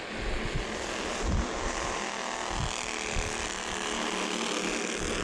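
Engines of several small Bandolero race cars running around the oval, a steady drone that builds slightly partway through, with scattered low thumps on the microphone.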